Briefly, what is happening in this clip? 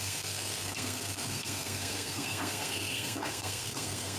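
Chopped onions sizzling steadily in hot oil in a metal kadhai while a slotted metal spatula stirs and scrapes them.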